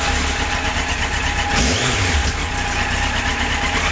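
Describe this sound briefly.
Yamaha FJ1200's air-cooled inline-four engine, started on the electric starter for the first time after sitting four years. It catches almost at once and settles into a steady idle.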